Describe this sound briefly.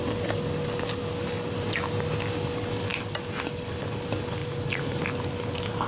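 Close-miked chewing of soft red velvet cake eaten by hand, with wet mouth clicks and lip smacks scattered throughout.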